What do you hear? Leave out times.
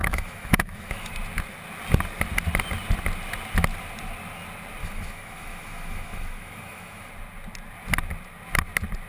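Mountain bike descending a rough dirt singletrack at speed, its frame, chain and suspension rattling and clattering over bumps and rocks over a steady low rumble.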